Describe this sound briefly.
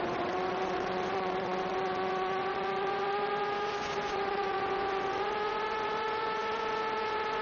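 Mini quadcopter's Suppo brushless motors and propellers whining steadily in flight, the pitch dipping and rising a little as the throttle changes.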